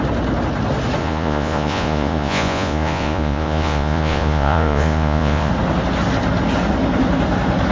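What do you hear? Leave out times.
Engine-driven drum concrete mixer running under load with a rapid, even knocking beat.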